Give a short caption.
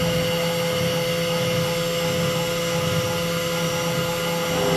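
Home-built four-axis CNC router running with a steady whine and hum.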